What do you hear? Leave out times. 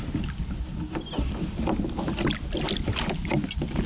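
A big redfish thrashing at the surface beside a kayak: repeated short splashes and knocks against the hull.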